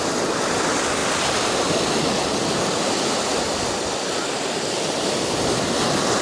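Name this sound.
ocean waves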